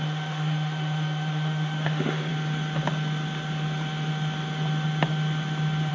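Steady electrical hum and hiss of room tone, with a few faint clicks, about two, three and five seconds in, as thin wires are pressed into the channel of a foam wing.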